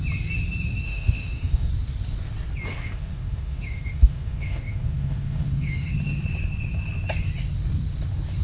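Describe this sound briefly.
Insects chirring steadily in a high, finely pulsing drone.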